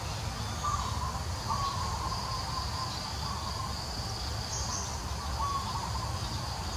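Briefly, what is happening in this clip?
Outdoor daytime insect chorus.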